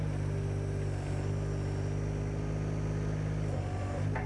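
Weedoo aquatic workboat's engine running steadily as the boat drives across the water, its note shifting briefly about four seconds in.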